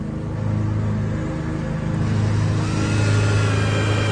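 Power drill driving screws to attach hinges: its whine rises about two and a half seconds in and then holds steady. A steady low hum runs underneath.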